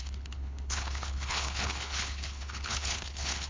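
Thin tissue paper rustling and crinkling as it is lifted and unfolded by hand, in uneven bursts with a short pause about half a second in.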